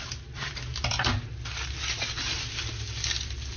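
Bubble wrap crinkling and rustling as it is unwrapped by hand, with a sharper crackle about a second in and quieter rustling after.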